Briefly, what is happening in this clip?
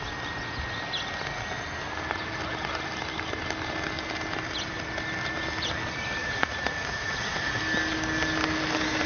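Steady whine of a radio-controlled model airplane's motor as the plane flies overhead.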